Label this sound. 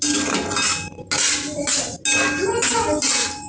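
spatula in pan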